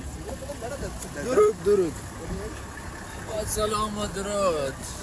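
Men's voices talking over the low, steady rumble of a minibus engine idling.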